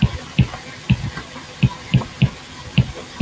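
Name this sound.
stylus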